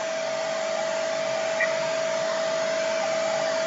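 Steady background hiss of the recording with a faint, steady mid-pitched hum running under it, and one tiny click a little before halfway.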